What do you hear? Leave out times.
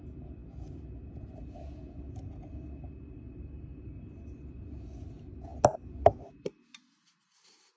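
Handheld Geiger counters clicking at irregular intervals as they register counts.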